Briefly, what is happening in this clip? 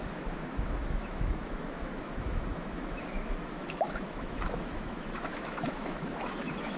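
Shallow creek water running over stones.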